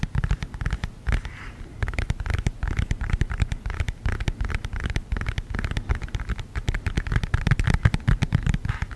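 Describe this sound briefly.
Rapid, continuous tapping on plastic.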